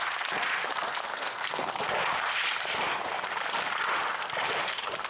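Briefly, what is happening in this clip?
Large bonfire of New Year pine and bamboo decorations burning fiercely, a dense steady crackle with many sharp pops and cracks from the burning bamboo and green branches.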